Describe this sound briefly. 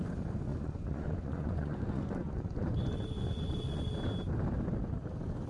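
Motor vehicle engines running loudly.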